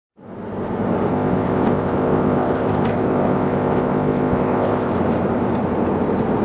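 Silent for about half a second, then the steady road and engine noise of a moving car, heard from inside the cabin, fades in and holds at an even level.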